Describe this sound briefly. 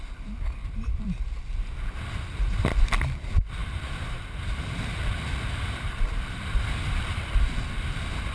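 Wind buffeting a head-mounted GoPro and the rushing hiss of water as a kiteboard rides over choppy sea.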